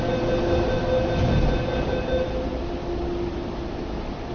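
An Airport Express train standing at the platform, giving off a steady hum of several pitches over a low rumble; the higher tones die away about halfway through.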